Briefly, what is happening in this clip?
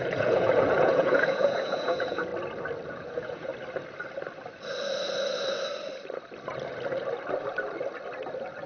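Scuba regulator breathing underwater.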